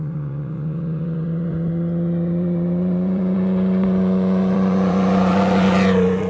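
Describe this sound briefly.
Pickup truck driving fast toward the listener. Its engine note rises slowly and grows louder.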